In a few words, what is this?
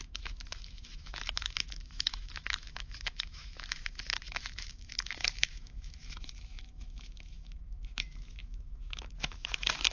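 tea bag packet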